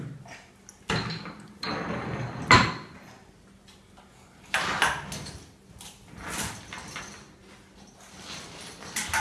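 Toy trucks scraping and knocking on a hardwood floor and plastic chair mat as a toddler shifts them about: a handful of short scrapes and bumps, with one sharper knock about two and a half seconds in.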